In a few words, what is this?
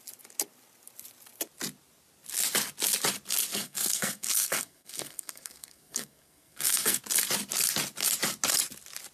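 slime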